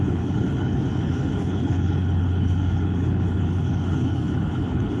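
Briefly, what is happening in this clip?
Cabin noise of a high-wing turboprop airliner in cruise: a steady deep drone with a strong low hum and fainter higher tones, heard from inside the cabin.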